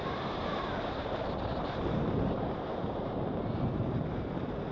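Steady, loud rush of airflow buffeting the camera microphone on a paraglider in flight.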